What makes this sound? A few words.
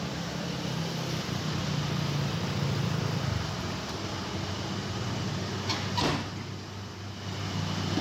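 diesel engine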